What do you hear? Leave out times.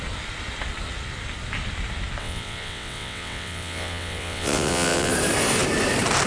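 Mountain bike riding downhill on a rough track: wind buffeting the microphone and tyres rolling over gravel.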